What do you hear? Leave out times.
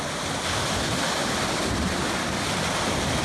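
Small saltwater waves breaking and washing over a rocky shoreline.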